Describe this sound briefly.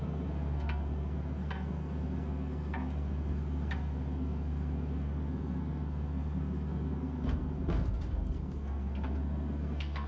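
Mini excavator's diesel engine running steadily while it grabs and swings logs, with scattered wooden knocks and clatters as logs strike one another and the dump truck bed.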